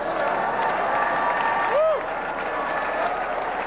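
Large audience applauding, with a voice calling out briefly about two seconds in.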